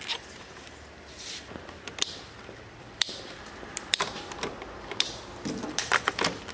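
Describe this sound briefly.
Scattered clicks and light knocks of hand work on a motorcycle's wiring and plastic body panels.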